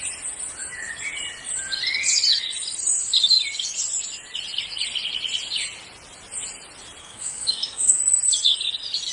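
Several birds chirping and singing together, many short high calls and trills overlapping, with a brief lull about six seconds in.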